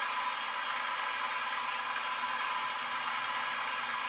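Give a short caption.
Class 37 diesel engine sound from a LokSound v5 sound decoder in an OO gauge model locomotive, played through a small speaker: an English Electric diesel running steadily, thin and without deep bass.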